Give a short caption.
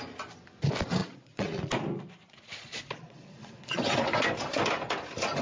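Irregular metal knocks, clanks and scraping from handling an electric dryer's drum and sheet-metal cabinet.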